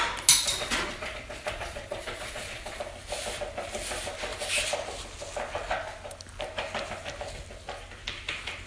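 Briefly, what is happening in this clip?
A spoon stirring and scraping a wet mixture around a plastic mixing bowl: irregular scrapes and light knocks.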